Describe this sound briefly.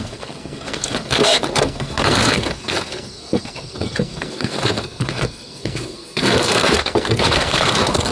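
Aluminium foil being handled, in repeated bursts of crackling and crinkling with sharp clicks.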